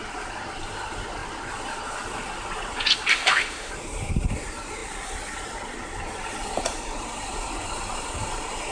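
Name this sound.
steady noise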